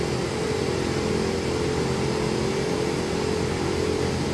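Steady hum of industrial gear-machining equipment, a cluster of held tones over a constant hiss, that starts abruptly at the very beginning.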